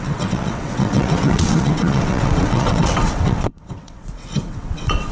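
A 2010 Honda Civic's stuck front brake rotor being twisted and knocked loose on its hub: a dense metallic scraping rattle with a couple of sharp knocks, which breaks off abruptly about two-thirds of the way through, then a single click near the end.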